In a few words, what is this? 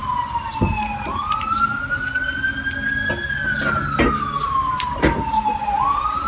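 siren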